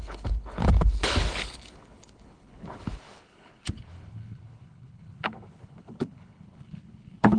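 Crunching of powdery snow as a metal pot is scooped full of snow. Then four light clicks and knocks of a gas stove being put together: the burner fitted onto a Primus gas canister and the snow-filled reactor stove pot set on top. The last knock, near the end, is the loudest.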